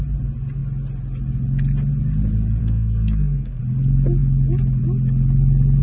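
A 2018 Jeep Wrangler Unlimited Rubicon's engine running at low speed as it crawls through a tight rock slot, heard from inside the cabin. It gets louder about three and a half seconds in, and scattered light clicks sound over it.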